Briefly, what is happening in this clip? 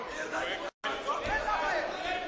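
Several voices talking and calling out over one another in a large hall.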